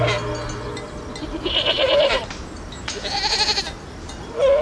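Young goats bleating: three separate calls, about two, three and a half and four and a half seconds in.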